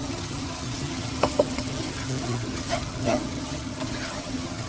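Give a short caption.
Stir-fried noodles and vegetables sizzling in a non-stick wok while a spatula stirs and tosses them.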